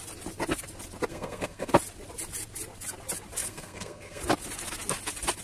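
Kitchen handwork: hands rolling soft gnocchi dough on a floured board, with scattered light taps and knocks, the sharpest about one and a half seconds in, and a knife tapping on the board near the end.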